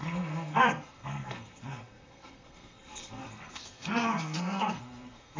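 Dogs play-fighting, growling and whining at each other in several short bouts, with a sharp, higher cry about a second in and a longer grumbling growl near the end.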